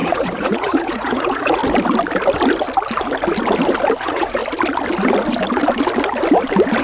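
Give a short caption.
Gentle lake waves lapping, a steady run of small splashes and trickles with no large surges.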